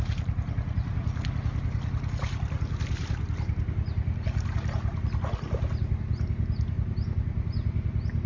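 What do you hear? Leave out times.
A small engine runs steadily with a fast low throb.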